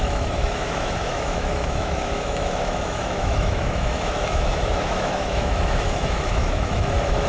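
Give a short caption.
ATV engine running steadily under way on a dirt trail.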